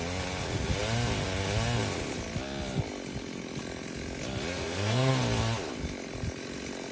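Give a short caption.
Two-stroke chainsaw idling with a couple of brief throttle blips.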